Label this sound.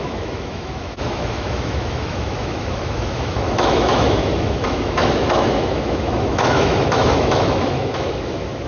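diving board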